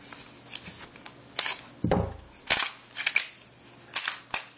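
Handling noise: a series of sharp clicks and knocks as the phone and objects near it are moved about, with a dull thump about two seconds in.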